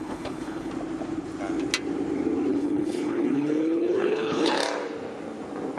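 A car engine running close by, with a steady drone that rises in pitch about three to four seconds in as the car revs and accelerates past, then fades.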